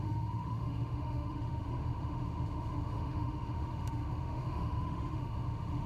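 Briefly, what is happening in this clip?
John Deere 9600 combine harvesting soybeans: engine and threshing machinery running steadily together. It is a loud, even drone with a constant whine on top.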